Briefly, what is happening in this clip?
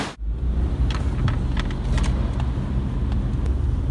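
Steady rushing of a river through a rocky gorge.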